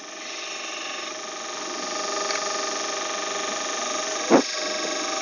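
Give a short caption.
Belt grinder running with a steady hum while a steel knife blade is ground against its abrasive belt.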